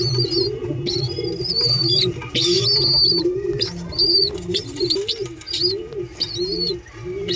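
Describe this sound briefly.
A pigeon squab begging while an adult pigeon feeds it bill-to-bill.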